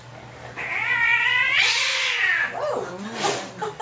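Angry domestic cat being restrained for a vet exam, yowling: a long, wavering yowl begins about a second in and breaks into a harsh hiss, with another short hiss near the end.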